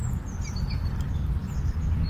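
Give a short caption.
Ducks calling on the water: scattered short quacks and chirps.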